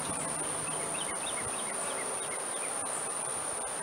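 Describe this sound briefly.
A continuous high-pitched insect trill.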